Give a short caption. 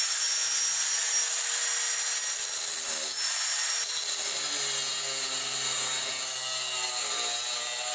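Angle grinder running at full speed with a steady high whine, its cutting wheel biting into steel for most of the stretch with a lower hum under the load.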